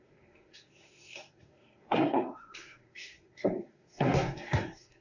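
Plastic mixing bowls and a spatula being handled: light scraping of the spatula against a bowl, then knocks as a bowl and a small container are set down on a wooden table, the loudest a short cluster of knocks about four seconds in.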